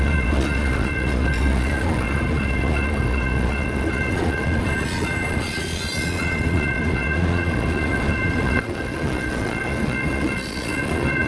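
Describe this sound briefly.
Freight train of open-top stone hopper cars rolling steadily past a grade crossing, its steel wheels rumbling and clattering on the rails.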